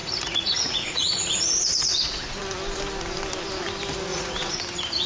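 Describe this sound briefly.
Flying insects buzzing, a steady droning hum that wavers in pitch.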